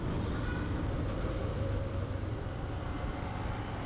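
Motorcycle engine running steadily at low riding speed, with a continuous low rumble of wind and road noise on a helmet-mounted action camera's microphone.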